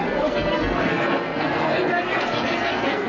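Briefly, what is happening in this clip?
Restaurant dining-room chatter: many voices talking over one another at a steady level.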